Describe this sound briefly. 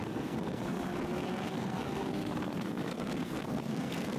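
Heavy wind rushing over the microphone on a Triumph Trident 660 motorcycle at highway speed. The bike's three-cylinder engine is faintly audible underneath.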